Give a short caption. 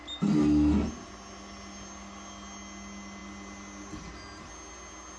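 Anycubic 3D printer's stepper motors homing.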